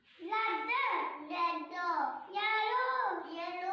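A young child singing in a high voice, in about three drawn-out phrases with sliding pitch, starting about half a second in.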